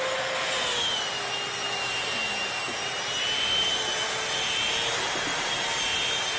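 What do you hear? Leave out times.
Ridgid shop-vac running steadily with a round-headed power drywall sander hooked to its hose.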